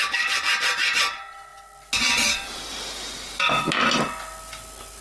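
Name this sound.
file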